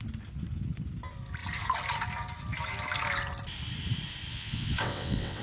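Stainless mess tin clanking and scraping on the pot supports of a Fire-Maple canister gas stove. About three and a half seconds in, a steady hiss of gas starts, and a sharp click comes a little over a second later as the stove is lit.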